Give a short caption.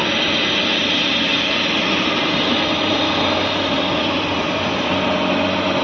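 Tata Hitachi hydraulic excavator running under load as it digs and swings, a steady engine drone with a few held tones that swells a little now and then.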